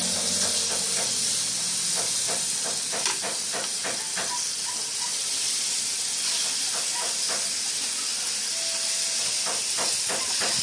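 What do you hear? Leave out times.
Battered chicken pieces sizzling steadily as they fry in hot oil in a carbon-steel wok.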